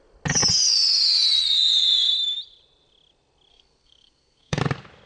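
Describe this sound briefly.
World Class 'Back The Blue' 500g 25-shot finale cake firing.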